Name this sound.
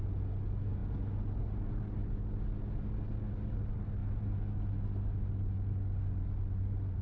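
car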